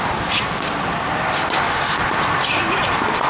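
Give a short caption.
Tennis rally on an outdoor hard court: a series of sharp knocks from the ball striking rackets and bouncing on the court, along with players' footsteps.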